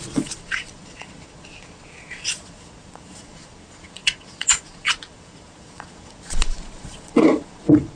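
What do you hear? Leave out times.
Dry cotton packing and wick being picked and pulled out of a small brass lighter tank with a metal pick and pliers: crunching and tearing of the fibres with small metal scrapes and clicks, in short separate bursts.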